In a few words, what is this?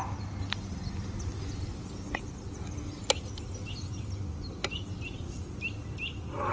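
bird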